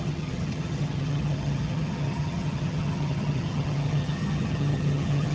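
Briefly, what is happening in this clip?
Steady low rumble of road traffic. Several short high-pitched sounds break in over it.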